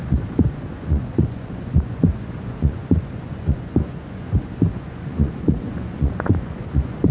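Heartbeat sound on the soundtrack: steady low lub-dub double thumps repeating a little faster than once a second.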